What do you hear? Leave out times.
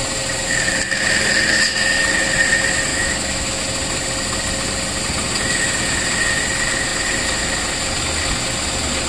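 Metal lathe running steadily, its chuck spinning a pool cue shaft, with an even mechanical hum and a constant tone.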